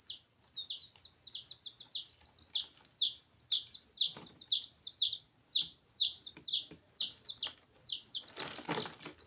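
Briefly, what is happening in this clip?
Domestic chicks peeping without pause.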